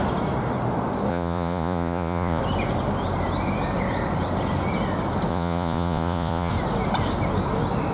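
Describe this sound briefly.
Outdoor pond ambience: a steady background hiss with short, scattered bird chirps now and then.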